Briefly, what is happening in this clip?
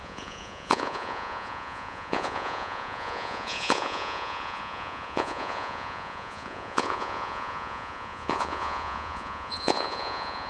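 Tennis rally on an indoor hard court.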